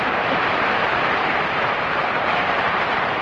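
Studio audience applauding steadily for a panelist's entrance.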